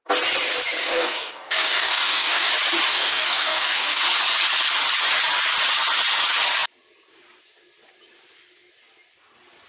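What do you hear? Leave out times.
Metalworking tool sounds in a series of cuts.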